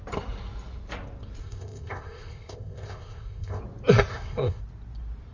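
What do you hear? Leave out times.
Small clicks, rustles and knocks of a hand handling a rubber fuel line and its fitting at the top of a fuel tank, over a low steady hum.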